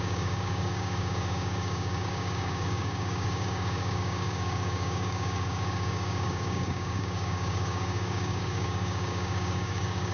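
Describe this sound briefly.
Diesel engine of a truck-mounted crane running at a steady, unchanging speed.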